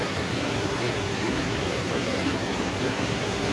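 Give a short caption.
Overflowing lake water rushing steadily.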